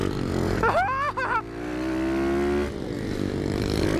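Small pit bike engine running hard under acceleration: its pitch climbs, drops sharply at a gear change about two and a half seconds in, then climbs again.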